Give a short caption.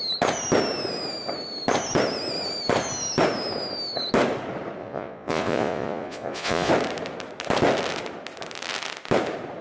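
Klasek Mosquito 16-shot, 20 mm firework cake firing.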